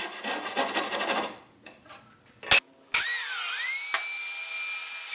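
Handsaw strokes cutting through plywood for about a second and a half, then after a click a biscuit joiner's motor spins up to a steady high whine, dipping in pitch near the end as the blade bites into the plywood, then recovering.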